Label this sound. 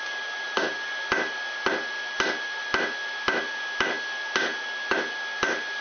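hammer on anvil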